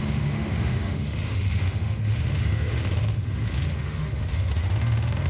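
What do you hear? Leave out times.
Several compact demolition-derby cars' engines running and revving together in a steady, dense rumble, rising and falling as the cars drive around the arena.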